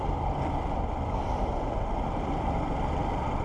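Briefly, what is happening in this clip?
Motorcycle riding along a busy highway: its engine running steadily under road and traffic noise.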